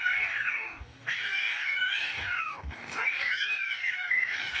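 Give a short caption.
Domestic cat yowling loudly in four long, wavering cries with short breaks between them.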